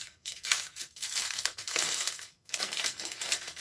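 Small clear plastic bag of gold and silver beads crinkling in irregular bursts as it is handled to get the beads out.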